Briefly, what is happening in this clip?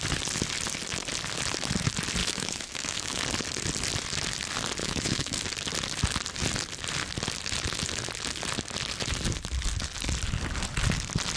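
Green plastic bubble wrap crinkled and rubbed between the fingers right at the microphone.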